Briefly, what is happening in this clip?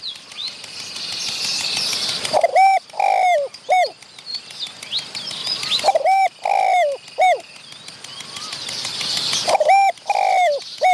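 Spotted doves cooing.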